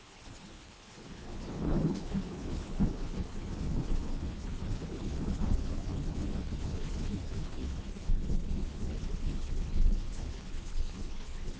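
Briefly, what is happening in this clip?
Steady rain falling.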